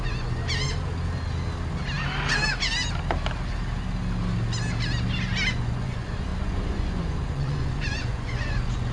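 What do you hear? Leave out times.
Gulls calling again and again in short, wavering squawks over the low, steady hum of idling boat engines.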